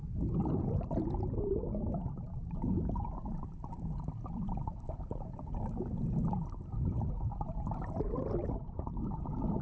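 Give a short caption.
Muffled underwater noise picked up by a submerged camera while snorkeling: continuous water movement with irregular swells, and nothing above a low, dull range.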